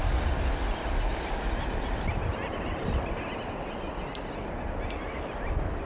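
Wind rumbling on the microphone with distant bird calls, and two sharp clicks a little under a second apart near the middle.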